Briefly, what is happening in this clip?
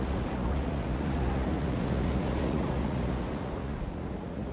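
Ocean surf breaking and washing up a sandy beach, with wind buffeting the microphone.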